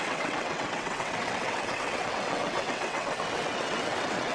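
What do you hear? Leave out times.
Freight train passing close by: a steady, loud rumble and clatter of freight car wheels rolling over the rails, with a faint high squeal of wheels against the rail.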